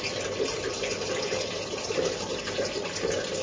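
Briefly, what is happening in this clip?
IFB TL-SDG 9.5 kg Aqua top-load washing machine filling its tub for the rinse.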